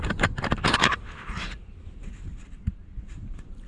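Fingers handling an action camera right at its microphone. A quick run of clicks and scratches in the first second is followed by a short scraping rub, then faint scattered ticks as the camera is turned around.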